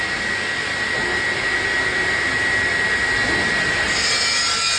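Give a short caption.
Granite curbstone chamfering and grinding machine running, its row of grinding heads working the edge of a granite block.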